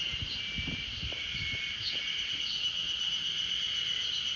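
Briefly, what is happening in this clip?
A steady, high-pitched chorus of insects buzzing.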